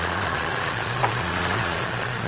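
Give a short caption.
Toyota Tacoma pickup driving slowly along a dirt trail: engine running and tyres rolling over dirt, growing louder as it comes closer.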